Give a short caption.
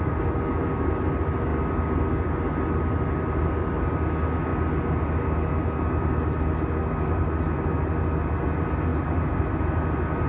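Steady cabin noise of an Airbus A320 in flight, heard inside the cabin: an even rush of air with the constant hum of the wing-mounted jet engines.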